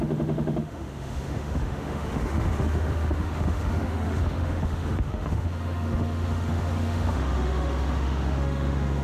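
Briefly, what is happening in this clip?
Peterbilt semi truck's diesel engine running steadily as the truck drives.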